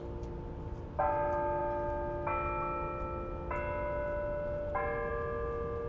Muhlenberg College, West Chew Street, Allentown, PA, USA - Haas Bell Tower from Parents' Plaza
The sound of the Muhlenberg College Haas Bell Tower outside the student union building. Students can be heard moving between classes in the rain.
3 December, ~12:00